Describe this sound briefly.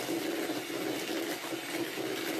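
Electric hand mixer running steadily at one speed, its beaters creaming butter and sugar in a plastic bowl, with frequent small knocks as the beaters hit the bowl.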